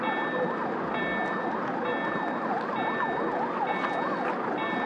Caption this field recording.
A train passes through a rail crossing on its return from Hel.